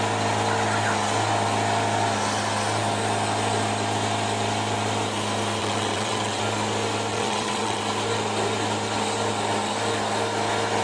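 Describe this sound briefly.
Engine running steadily to power a side-lifter trailer's hydraulic lifting arms as a landing craft is lowered off the trailer.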